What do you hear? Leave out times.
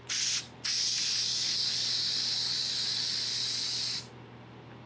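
Aerosol can of headliner spray adhesive hissing in a series of bursts as glue is sprayed on.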